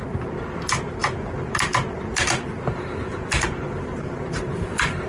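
Keys of a Pictek mechanical gaming keyboard being pressed one at a time: about a dozen sharp clicks at uneven intervals, some in quick pairs or threes, rather than continuous typing.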